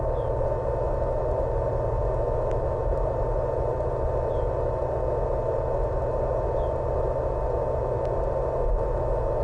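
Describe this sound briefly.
Steady radio static with a constant thin tone: the hiss of an analog 1.3 GHz FPV video receiver's audio channel.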